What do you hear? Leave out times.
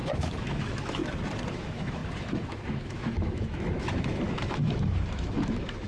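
A sailing yacht's bow moving through floating brash ice: water rushes steadily along the hull, broken by irregular knocks as pieces of ice strike it.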